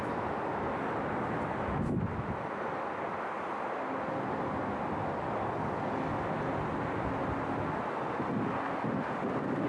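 Steady distant city traffic hum with a faint engine drone, broken by a sharp low thump about one and a half seconds in and a few softer bumps near the end.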